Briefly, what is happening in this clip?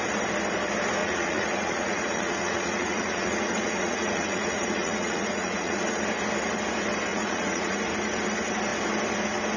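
Large band sawmill running steadily, its blade sawing lengthwise through a big log, with a constant motor hum under the cutting noise.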